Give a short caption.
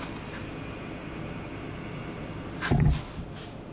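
Cordless drill running in about six short bursts, its motor whine starting and stopping, with one spin-down audibly falling in pitch.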